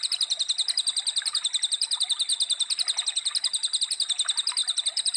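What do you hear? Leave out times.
A songbird singing a fast, unbroken run of identical high notes.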